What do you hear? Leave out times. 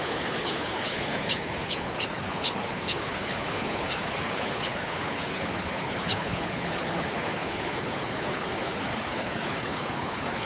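Steady rushing noise of the Zambezi's whitewater in the gorge below the bridge.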